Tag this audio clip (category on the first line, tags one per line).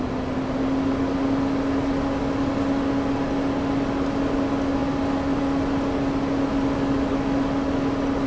Sound effects > Objects / House appliances
220v
50hz-electrisity
Cardioid
Dehumidifier
ECM-999
ECM999
Finether
FR-AV2
home-appliance
indoors
NT5
OLS12-009-1
Omni
Rode
Superlux
Tascam
ventilation